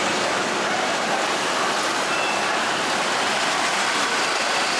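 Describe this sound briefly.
City street traffic.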